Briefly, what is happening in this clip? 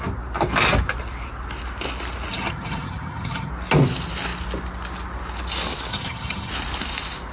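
Handling noise at a station wagon's tailgate as it is reached into and pushed.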